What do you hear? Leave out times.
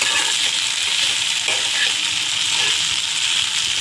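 Chopped okra frying in a kadhai while a steel spatula stirs it, scraping and clicking against the pan. A few sharp taps come first.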